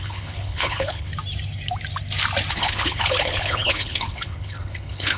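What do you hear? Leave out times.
Water splashing and streaming off a small mesh fish trap as it is lifted and shaken in shallow floodwater.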